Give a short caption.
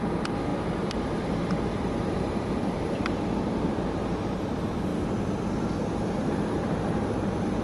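Jet engines of an MD-80-series airliner on landing approach: a steady rumble with a high whine.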